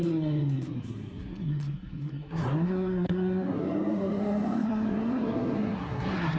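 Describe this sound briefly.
Nissan 350Z Nismo's 3.5-litre V6 under way.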